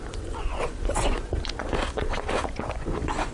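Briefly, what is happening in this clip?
A person eating close to the microphone: crunchy bites and chewing of fried Indian street snacks, heard as many short, sharp crackles.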